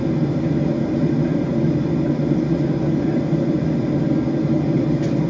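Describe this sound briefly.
Steady cabin noise of a Boeing 737 taxiing, its CFM56 engines running at taxi power with a constant low hum, heard from a seat over the wing.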